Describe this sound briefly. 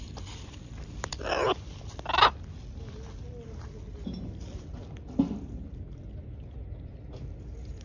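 Blue-and-gold macaws cracking almond and walnut shells with their beaks and chewing the nuts: scattered sharp cracks and crunches.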